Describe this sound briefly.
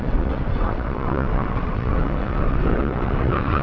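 Jet noise from US Navy F-5N Tiger II fighters, powered by twin General Electric J85 turbojets, flying passes overhead.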